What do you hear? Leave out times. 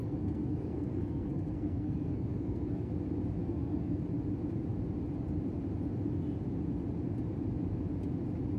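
Steady cabin noise of a jet airliner in flight, heard from a window seat beside the wing engine: the jet engines and rushing airflow make a low, even rumble with a hum running through it.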